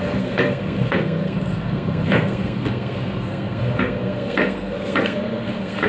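A hand mixing rice on a plate: soft squishing with scattered light clicks against the plate, over a steady low hum.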